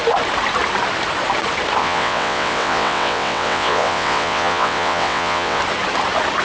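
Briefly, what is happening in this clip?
Steady rain falling, a soft even hiss with scattered sharp drop clicks.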